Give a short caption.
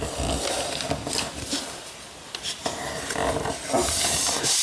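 A sheet of origami paper being folded and creased by hand.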